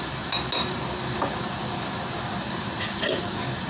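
Kitchen utensils clinking and knocking: a sharp knock right at the start, then a handful of lighter clinks spread over the next few seconds, over a low steady hiss.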